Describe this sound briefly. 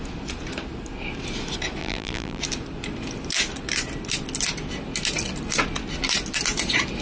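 Clear plastic protective film on a graphics card's shroud and backplate crinkling and crackling as it is handled and peeled off, in irregular bursts of sharp clicks and rustles.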